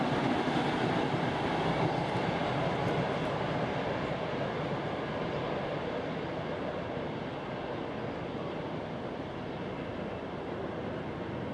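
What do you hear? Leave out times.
Vintage steam train running past on the rails, its noise slowly fading as it draws away.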